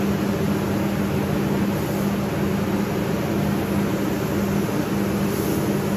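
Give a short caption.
Compressed-air spray gun hissing as it lays red paint onto a car body panel, over the steady hum of the spray booth's fans.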